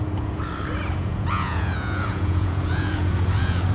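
Gulls calling over a canal: several calls, the longest and loudest about one and a half seconds in, over a steady low hum.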